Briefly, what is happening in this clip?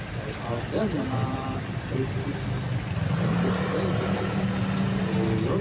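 A road vehicle's engine running at low speed in slow traffic, heard from inside as a steady low rumble, with voices talking now and then.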